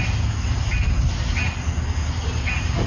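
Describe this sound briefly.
Deep, low rumble of distant thunder, swelling and fading several times.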